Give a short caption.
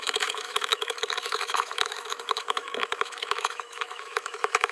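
Metal tool scraping and picking broken back-glass fragments and adhesive off an iPhone 13 Pro Max's frame.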